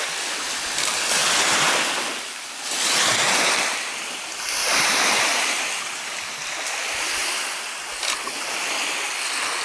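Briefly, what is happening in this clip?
Small lake waves breaking and washing onto a gravel shore.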